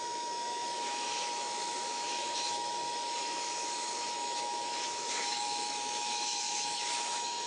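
Small handheld vacuum cleaner running with a steady high whine over a hiss, sucking dust out of a laptop's motherboard and cooling heatsink. The hiss swells louder briefly a few times as the nozzle is moved over the parts.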